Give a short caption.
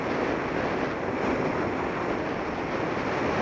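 Steady rushing wind buffeting an action camera's microphone as it moves along a paved path.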